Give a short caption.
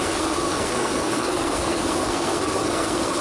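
Steady rushing splash of a pond's spray fountain, with a faint steady hum underneath.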